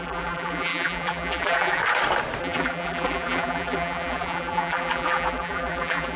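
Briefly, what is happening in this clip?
Hot Wheels blister-card packages being handled and pulled from a cardboard case.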